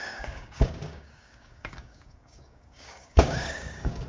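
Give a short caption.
Several sudden knocks and thuds from a metal ABS hydraulic unit being turned over and shifted about on a work surface, four in all.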